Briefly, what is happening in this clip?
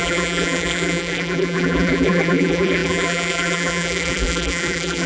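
Scuba diver breathing through a regulator underwater.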